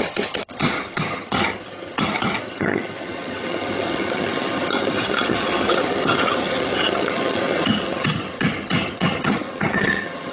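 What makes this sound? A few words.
hammer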